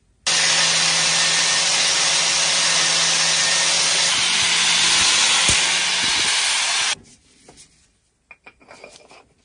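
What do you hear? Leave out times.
Bench grinder grinding a steel pump rod.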